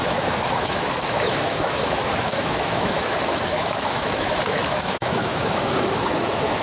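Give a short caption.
Steady rush of a small forest stream running, with scattered small clicks and a few faint high chirps over it.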